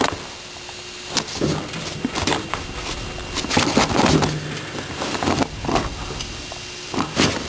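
Gloved hands working over a snowblower tire fitted with steel chains: scattered rustling, rubbing and scraping, with the chain links clinking now and then.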